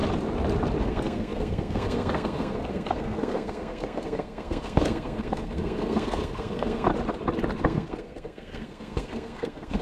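Enduro mountain bike running down a rough trail: tyres rolling over dirt and rocks under a steady rumble of wind on the microphone, with many sharp knocks and rattles from the chain and bike over bumps.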